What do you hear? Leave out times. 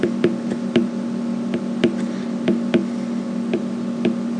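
Stylus tip tapping and clicking on a tablet's glass screen while handwriting, in quick irregular strokes with short pauses, over a faint steady low hum.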